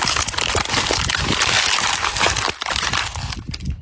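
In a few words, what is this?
paper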